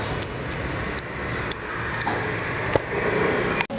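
Steady background noise with a few faint, scattered clicks. A brief dropout comes near the end.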